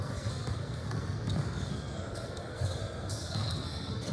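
Spectators chattering in a large echoing hall, with a basketball bouncing on the court and a thin high squeak starting about two and a half seconds in.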